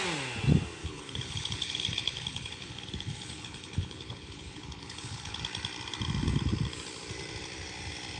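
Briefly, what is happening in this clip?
Chainsaw cutting into a tree trunk.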